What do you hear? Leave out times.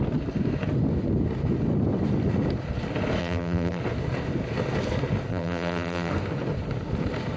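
Wooden dog sled gliding over a snow trail behind a Samoyed team: a steady rushing and scraping of the sled over the snow, with wind buffeting the microphone.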